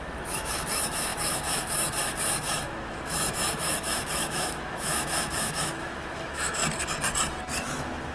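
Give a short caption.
Hand fretsaw cutting a piece of mother-of-pearl shell on a wooden saw board: quick, steady back-and-forth rasping strokes, with a few short pauses between runs.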